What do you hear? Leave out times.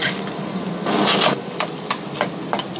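A pot of instant noodles simmering in broth, a faint steady bubbling with many small irregular pops and clicks.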